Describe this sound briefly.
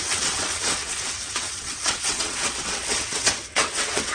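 Thin clear plastic bag crinkling and rustling in the hands as it is wrapped around a small plastic bottle, with many small irregular crackles.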